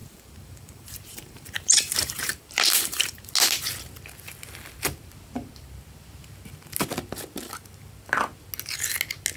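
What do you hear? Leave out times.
Slime being squeezed out of clear plastic bottles and worked by hand in a bowl: irregular short clicks and squelches.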